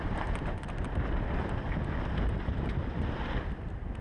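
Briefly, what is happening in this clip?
Wind buffeting a helmet-mounted GoPro's microphone as a downhill mountain bike runs fast over a dry dirt trail, a steady low rumble of wind and tyres, with scattered sharp clicks and rattles.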